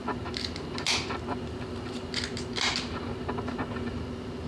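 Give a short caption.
Kitchen shears snipping through the shell of a cooked Dungeness crab leg.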